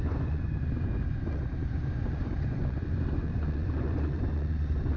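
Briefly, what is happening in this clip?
Triumph Bonneville Street Twin's 900 cc parallel-twin engine running as the motorcycle is ridden, its pitch rising and falling with throttle and gear changes, under a steady low rumble.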